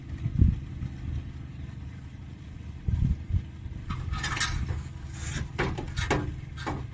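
Volvo Penta diesel engine idling steadily, with several short metallic clinks and rattles about halfway through.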